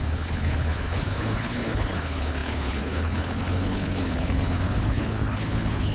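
A vehicle engine running steadily, its pitch wavering gently up and down as the revs shift.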